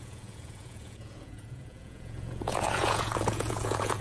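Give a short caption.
A car creeping forward with its engine running low as a tyre rolls onto soft foods and vegetables and crushes them.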